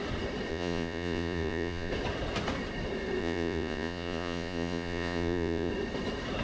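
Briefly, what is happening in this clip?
Railroad motorcar (track speeder) running along the rails: a steady loud drone and rumble with scattered clicks of the wheels over rail joints.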